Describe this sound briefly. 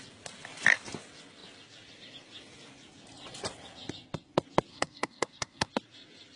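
Close handling sounds of hands grafting a young tree stem: rustling and scraping.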